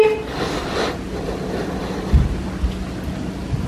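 A woman calls out a name once, loud and short, at the very start. After it come quiet room noise, a faint steady hum from about two seconds in, and a soft low thump.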